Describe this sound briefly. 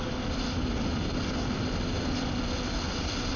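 Jet ski engine running at a steady cruising speed, a constant drone over the rush of water from its wake. Wind buffets the microphone in low gusts.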